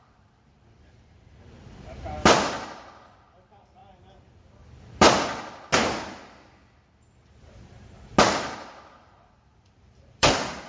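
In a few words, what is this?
gunshot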